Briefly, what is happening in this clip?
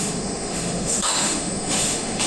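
Hands mixing and crumbling grated dry coconut with powdered sugar in a stainless steel bowl: a soft, faint rustling, with a few light clicks.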